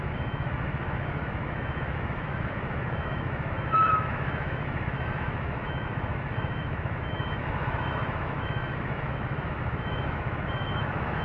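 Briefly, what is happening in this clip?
Scooter engine idling steadily at a standstill.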